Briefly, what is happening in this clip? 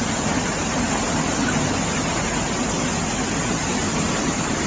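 Flash-flood torrent of muddy water rushing down a street: a steady, loud rush of water.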